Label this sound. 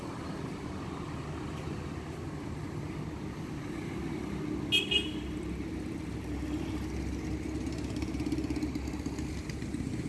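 traffic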